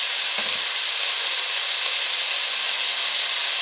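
Sliced beef frying in oil in a nonstick pot, coated with oyster sauce and hot chili sauce: a steady sizzle, with one brief low bump just over half a second in.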